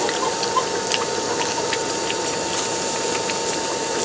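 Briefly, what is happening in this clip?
Eel stew in coconut milk simmering in a wok: a steady bubbling hiss with many small scattered pops and clicks.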